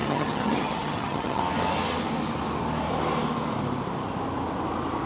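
Steady road traffic: motor vehicles running past, a continuous hum of engines and tyres.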